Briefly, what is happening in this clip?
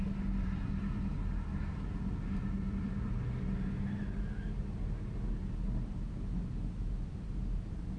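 Chevy pickup truck and Volkswagen engines running through a drag race pass, over a steady low rumble.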